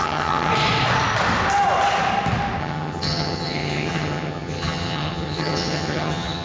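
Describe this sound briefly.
Basketball game sounds echoing in a gym: a ball bouncing on the hardwood court and indistinct shouts from players and spectators.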